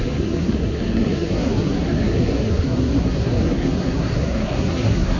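Steady outdoor beach ambience, a continuous low wash of noise, cutting off suddenly about five seconds in.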